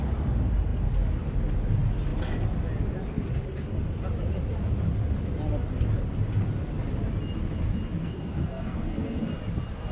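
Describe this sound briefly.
Busy city street ambience: road traffic running steadily with passers-by talking in the background.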